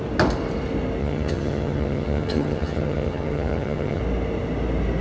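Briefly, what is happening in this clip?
Metal spatula stirring chicken curry in a steel wok, scraping and clinking against the pan with scattered sharp taps.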